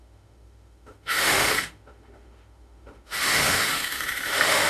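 Jack industrial sewing machine running in two bursts, a short one just over a second in and a longer one from about three seconds, stitching a second line of stitches around a sleeve seam.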